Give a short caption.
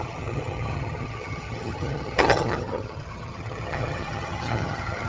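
JCB 3DX backhoe loader's diesel engine running under load while the backhoe bucket digs dry soil, its note rising and falling as the hydraulics work. A few sharp metallic clanks from the bucket and arm stand out above the engine.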